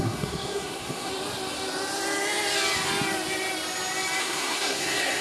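Sub-200 g 160-size quadcopter's four small brushless motors and 40-45 propellers whining as it hovers low, the pitch rising and falling as it yaws. A short burst of wind buffets the microphone at the start.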